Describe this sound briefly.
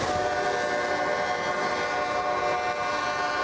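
Norfolk Southern freight train led by three GE diesel locomotives, the engine rumble growing louder as it approaches.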